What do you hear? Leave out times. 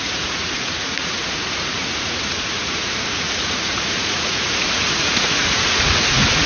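Steady rain falling on leaves: an even hiss with scattered faint drip ticks.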